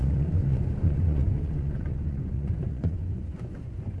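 Low, steady rumble of a vehicle driving along a dirt road, engine and tyres on the unpaved surface, easing off a little near the end.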